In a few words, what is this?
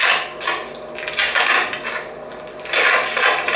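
balloon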